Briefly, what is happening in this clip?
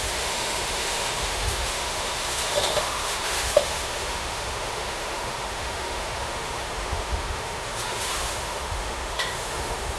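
Red-braised pork belly and its thick sauce sizzling and bubbling in a hot wok as the sauce is reduced, with occasional clinks and scrapes of a metal ladle against the wok.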